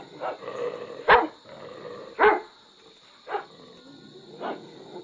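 Dog barking: single barks about a second apart, the loudest about a second in, the later ones weaker.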